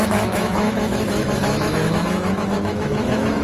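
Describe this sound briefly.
A pack of stock cars racing on a dirt track, several engines revving and accelerating at once, their pitches rising and falling over each other.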